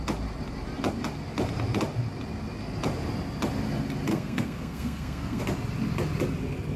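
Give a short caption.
Fireworks display.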